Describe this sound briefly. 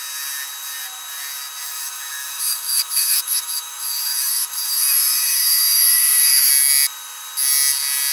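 Walnut goblet spinning on a wood lathe while a hand-held turning tool cuts and scrapes it, in several long hissing passes with quieter gaps between, over a steady high whine.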